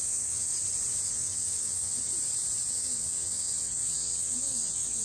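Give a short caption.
A steady, high-pitched chorus of cicadas, with faint voices of people in the distance here and there.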